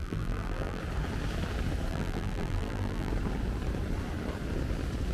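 Heavy rain falling on an umbrella over a dense, steady low rumble; a brighter hiss swells about a second in.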